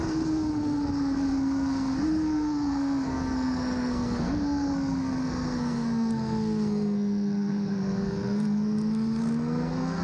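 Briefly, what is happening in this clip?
2017 BMW S1000RR inline-four with an Akrapovic exhaust at track speed. Its revs climb and fall, with sudden steps in pitch at the gear changes, over steady wind noise.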